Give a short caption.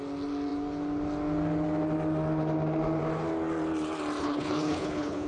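1960s sports-racing cars going past at speed one after another, including a Ferrari 250 LM and a Jaguar E-Type. The engine notes rise and fall in pitch with each pass and each gear change.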